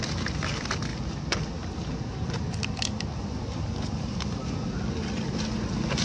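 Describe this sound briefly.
Close rustling and scraping with scattered sharp crackles and clicks over a steady hiss, as a macaque's fur and hands brush against the camera microphone.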